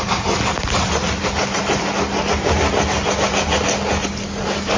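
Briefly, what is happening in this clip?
Soft detailing brush scrubbing soapy foam over car paint and badge lettering: a continuous, irregular bristly rubbing over a steady low hum.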